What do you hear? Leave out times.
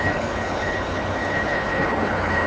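Diesel construction machinery at work: a wheeled excavator digging soil, with dump truck and loader engines running, under a steady high whine.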